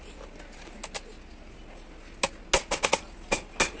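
A quick series of sharp metallic clinks, about seven in a second and a half in the second half, as a truck clutch disc is knocked and set against the cast-iron pressure plate.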